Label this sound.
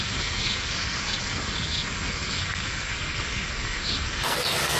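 RC boat motor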